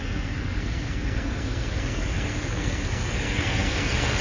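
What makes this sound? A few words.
vehicle engine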